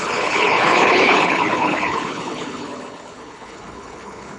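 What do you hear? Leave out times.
A road vehicle driving past on the street.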